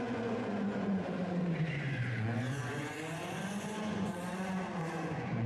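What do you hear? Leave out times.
Rally car engines revving hard and dropping back again and again as the cars slide through tight turns, with tyres skidding on the loose surface. The cars include a BMW 3 Series (E36) and an Opel Astra.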